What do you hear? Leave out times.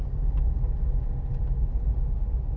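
Car driving on a fresh asphalt road, heard from inside the cabin: a steady low rumble of engine and tyres.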